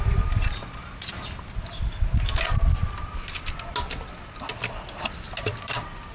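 Light metallic clicks and clinks of valve springs and retainers being handled and seated by hand on an Isuzu 6HE1 diesel cylinder head. Near the end, a rushing hiss comes in.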